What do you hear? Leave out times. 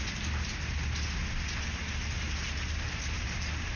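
Steady rain falling, a constant hiss with individual drops ticking close by. A low rumble runs underneath.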